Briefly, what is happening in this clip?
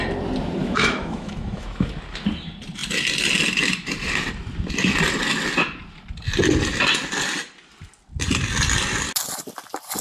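Concrete edger and magnesium float scraping across fresh, still-soft concrete, finishing the edge of a narrow footing.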